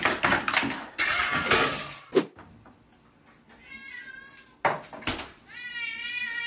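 Scuffling and clattering, then one sharp thunk about two and a half seconds in. A cat meows after that, and near the end a long meow rises and is then held.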